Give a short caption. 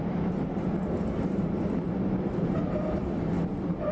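Inside a London Underground S Stock carriage running through a tunnel: a loud, steady rumble of wheels on rail.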